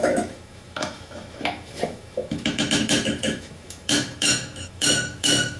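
Wrenches clinking against a metal compression nut and valve body as the nut is tightened clockwise onto a toilet shutoff valve. An irregular series of sharp metallic clicks, each ringing briefly, coming closer together in the second half.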